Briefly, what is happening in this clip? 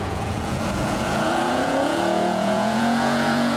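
Drill-team pickup truck's engine revving hard, rising in pitch as it accelerates down the course.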